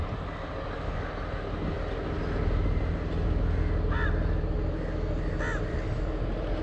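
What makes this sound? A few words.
crow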